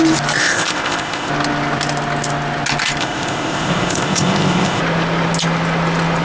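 Plastic snack packaging crinkling as strips of a dried squid snack are pulled out of the bag, then a few short sharp bites and chews, over a steady low hum.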